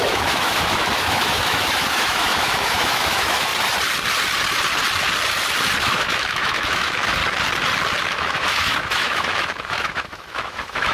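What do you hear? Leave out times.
Steady rush of wind over the microphone, mixed with the road and engine noise of cars and motorcycles, recorded from a moving vehicle in traffic.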